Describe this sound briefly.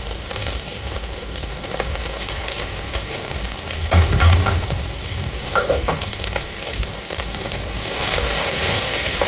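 Sliced onions and green chilies sizzling as they fry in hot oil in an aluminium pressure cooker, a steady hiss that grows louder and quieter in turns.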